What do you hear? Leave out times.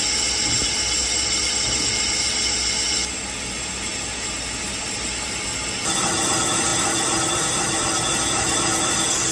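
Lathe cutting a large phosphor bronze bushing.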